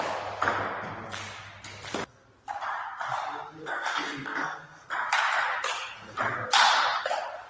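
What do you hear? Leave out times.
Table tennis rallies: the celluloid-type ball clicking off the paddles and bouncing on the table in quick alternating strikes, in runs separated by short pauses between points.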